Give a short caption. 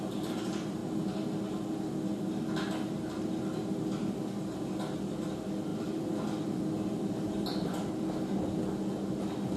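A steady low hum, with a few faint clicks and knocks scattered through it.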